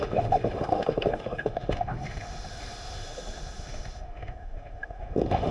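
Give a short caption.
Scuba diver breathing through an open-circuit regulator underwater: a short hiss from the regulator on each inhale.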